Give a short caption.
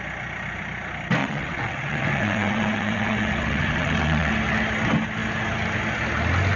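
Diesel engine of a Case backhoe loader running under heavy load as its front bucket pushes a loaded palm-fruit truck out of deep mud.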